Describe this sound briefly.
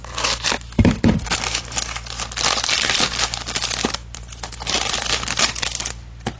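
Thin clear plastic wrapping around a stack of cards being torn open and handled, with irregular crinkling and crackling.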